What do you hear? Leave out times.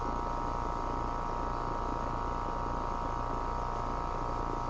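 Outdoor air-conditioning condensing unit running steadily: compressor and condenser fan giving a low hum with a steady high whine over it.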